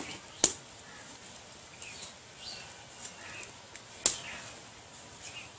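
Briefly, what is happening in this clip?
Wood fire crackling.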